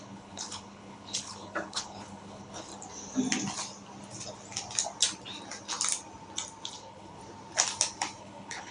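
Close-miked chewing and lip-smacking as a person eats a baked pastry: a scatter of soft, wet mouth clicks, with a short low hum about three seconds in.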